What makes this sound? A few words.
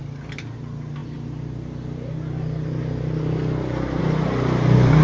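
motor vehicle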